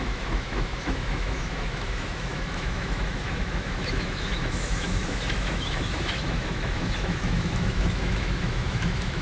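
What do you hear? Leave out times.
Water jets and cloth washing equipment of a Belanger tunnel car wash pounding on the car, heard from inside the cabin as a steady rushing rumble.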